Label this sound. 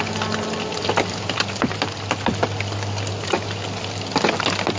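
sleet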